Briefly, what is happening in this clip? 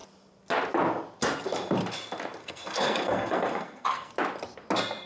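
Irregular knocks and scraping of stone as blocks are worked loose from the top of an old stone wall by hand.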